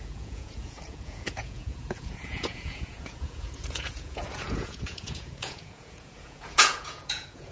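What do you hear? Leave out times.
Wind rumble on a phone microphone with footsteps and small knocks as someone walks in through glass office doors.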